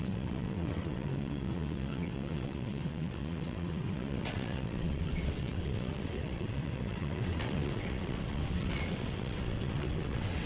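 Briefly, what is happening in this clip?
Freight train cars rolling past: a steady rumble of steel wheels on rail with irregular clicks as the wheels cross rail joints.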